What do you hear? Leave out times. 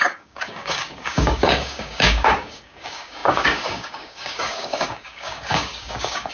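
Handling noise as a picture book's pages are turned: paper rustling and brushing.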